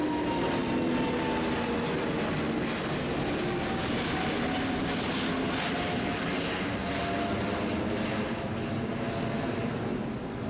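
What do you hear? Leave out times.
Airbus A350's Rolls-Royce Trent XWB jet engines at takeoff power as the airliner climbs out overhead.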